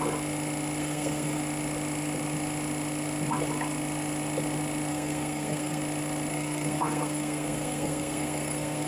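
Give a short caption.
Aquarium pump humming steadily, a low tone with its overtone, with a few faint clicks now and then.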